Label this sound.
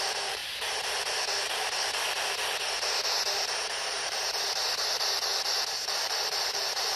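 spirit box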